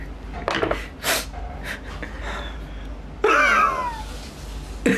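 A man's pained whining cry, falling in pitch, about three and a half seconds in, with sharp breaths and sniffs before it, while he reacts to the burn of the spicy singju he is eating. Short bursts of laughter follow near the end.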